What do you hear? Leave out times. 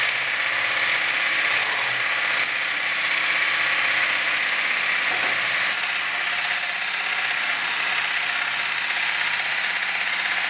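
Bosch ErgoMixx MSM66150 hand blender running with its whisk attachment in a beaker of milk: the motor gives a steady, high-pitched whir as the whisk froths the milk.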